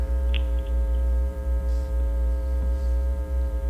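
Steady electrical mains hum: a low buzz with a row of higher steady overtones above it, unchanging throughout, and one faint click about half a second in.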